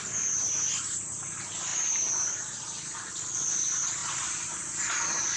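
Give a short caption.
Insects droning steadily at a high pitch.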